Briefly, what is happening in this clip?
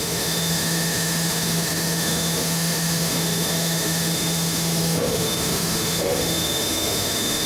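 Matsuura MAM-500HF horizontal machining centre milling metal with a small end mill under coolant spray. Its spindle runs at about 10,000 rpm, giving a steady hum with high whining tones over a constant hiss of spray and cutting.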